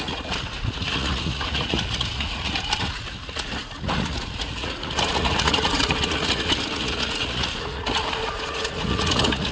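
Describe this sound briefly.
Yeti SB95 mountain bike riding rough singletrack: tyres crunching over dry leaves and rocks, with frame and chain rattle and knocks and a low rumble of wind on the microphone.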